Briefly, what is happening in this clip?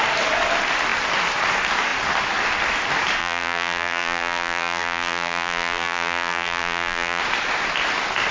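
Concert-hall audience applauding steadily, a dense patter of many hands clapping at once.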